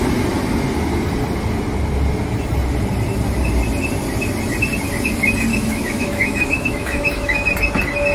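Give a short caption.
Merseyrail electric train on the Wirral line.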